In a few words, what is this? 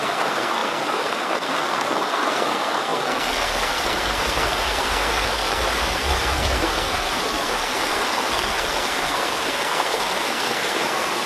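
stream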